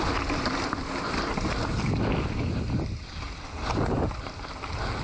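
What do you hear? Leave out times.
Mountain bike running down a dirt enduro trail: wind buffeting the microphone and tyres rolling over the ground make a steady rumbling noise, broken by a few sharp knocks as the bike hits bumps.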